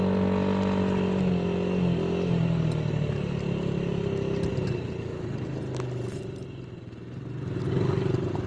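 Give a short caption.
Small dirt bike engine running under the rider, its pitch rising and falling as the throttle opens and closes.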